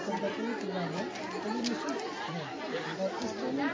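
Several people talking at once: a steady chatter of overlapping voices, with no single clear speaker.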